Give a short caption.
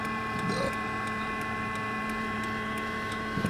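A steady hum of several held tones at an even level, with a few faint knocks.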